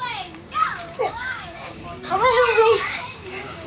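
Young children calling out and shouting while playing, their high voices rising and falling, loudest about two and a half to three seconds in.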